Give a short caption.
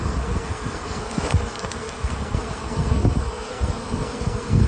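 Many honey bees flying around their hives, a steady busy hum, with irregular low rumbling underneath.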